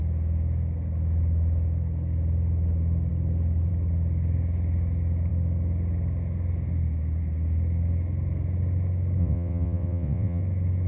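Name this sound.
boat engine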